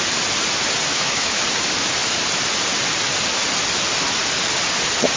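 Steady, even hiss of recording noise, stronger in the high frequencies than the low, with two faint brief sounds near the end.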